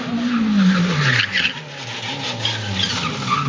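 Rally car on a tarmac stage: the engine note falls in pitch through the first second and a half as the car comes into a bend, with its tyres squealing on the asphalt. The engine note climbs again about two and a half seconds in.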